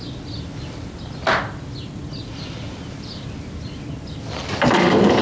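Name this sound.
crow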